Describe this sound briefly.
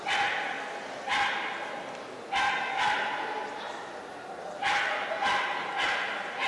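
A dog barking repeatedly in volleys of short, sharp barks, over twenty in all.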